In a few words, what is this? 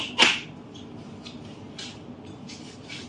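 bed rail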